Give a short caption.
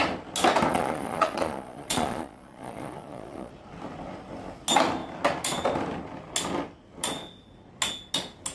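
Infinity Nado metal spinning tops clashing in a battle arena.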